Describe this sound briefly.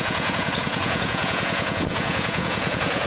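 Engine-driven circular saw rig running steadily under load as a kapok log is fed lengthwise through the blade and split into a plank.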